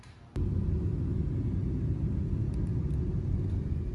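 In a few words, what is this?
car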